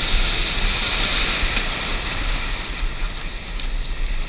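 Surf foaming and washing around a rock, a steady hiss, with a low rumble of wind on the microphone.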